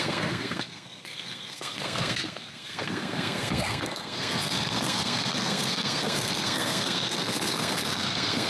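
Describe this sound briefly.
Insects chirping in a steady pulsing rhythm over a constant outdoor wash.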